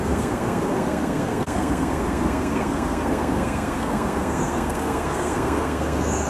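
Steady low rumble and hum of a London Underground train and its track, with a brief break about one and a half seconds in and a few faint high squeaks near the end.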